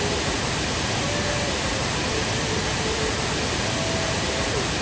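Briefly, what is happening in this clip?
Pink-noise measurement signal playing loud and steady, with an electric guitar track faint beneath it as the contamination the SSA filter is meant to keep out of the measurement.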